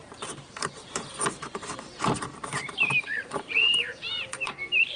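Clicks and knocks of a plastic parking-light bulb socket being handled and twisted into the back of a Nissan Primera P12 headlamp. A bird chirps several times from about three seconds in.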